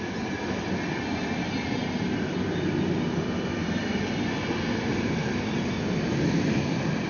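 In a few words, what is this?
passenger train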